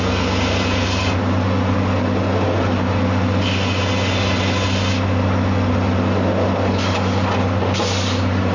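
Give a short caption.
Hurdle two-headblock circle sawmill running under load as it saws crossties: a steady low mechanical drone.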